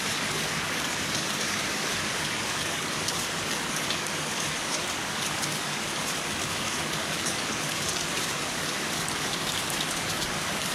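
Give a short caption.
Heavy rain falling steadily on trees and foliage, a continuous hiss.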